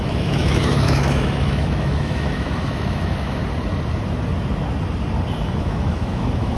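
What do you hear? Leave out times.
Street traffic with a steady low rumble of vehicle engines and tyres.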